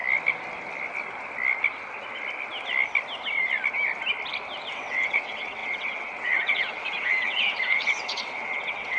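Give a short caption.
Chorus of many frogs calling at a pond.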